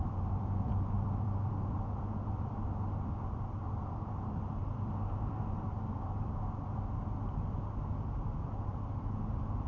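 2006 Ford Mustang GT's 4.6-litre V8, heard inside the cabin through an off-road X-pipe and Magnaflow axle-back mufflers, cruising at a steady speed with an even low exhaust drone and no revving.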